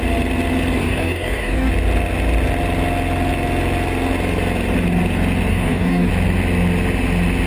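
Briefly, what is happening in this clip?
Van's RV-7 light aircraft's piston engine and propeller at takeoff power, heard from under the wing.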